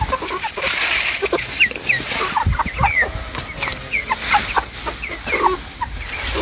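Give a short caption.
A flock of young Brahma chickens calling with many short, overlapping clucks.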